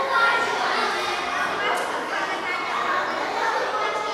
Soundscapes > Indoors
3 - Crianças conversando nos corredores da escola - Kids talking on school corridors (brazilian portuguese)
Áudio gravado no Colégio Objetivo de Botafogo, na cidade do Rio de Janeiro (Rua Álvaro Ramos, n° 441) no dia 6 de outubro de 2022. Gravação originalmente feita para o documentário "Amaro: O Colégio da Memória", sobre o vizinho Colégio Santo Amaro, que fechou durante a pandemia. Vozerio de crianças conversando, indo para o recreio, jogando futebol, brincando, relativamente próximas do microfone, bastante eco. Vozes de adultos são ouvidas ocasionalmente. Foi utilizado o gravador Zoom H1N. Ao final do áudio, digo que as crianças estavam lanchando, no andar de baixo da escola. // Audio recorded at the Objetivo School in the Botafogo neighborhood, in Rio de Janeiro, on the october 6th, 2022. Recording originally made for the brazilian documentary feature film "Amaro: The School in Our Memory", which tells the story of the Santo Amaro School, also located in Botafogo, but closed during the pandemic.